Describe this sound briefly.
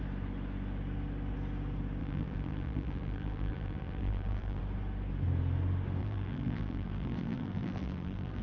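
An engine running steadily at idle.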